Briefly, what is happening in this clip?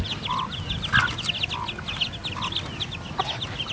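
Chicks peeping continuously in rapid high cheeps.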